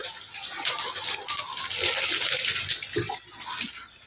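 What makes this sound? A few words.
water pouring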